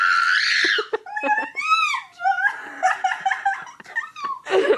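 Girls laughing hard: a loud high shriek at the start, then squealing, gasping bursts of laughter with pitch swooping up and down, and another loud squeal near the end.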